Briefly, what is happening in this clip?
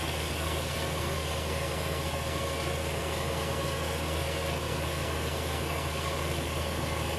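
Sawmill's stationary engine running steadily at an even idle.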